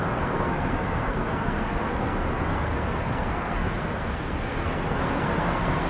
Perugia, Italia - the mouth of the Kennedy tunnel
traffic in front of the tunnel
[XY: smk-h8k -> fr2le]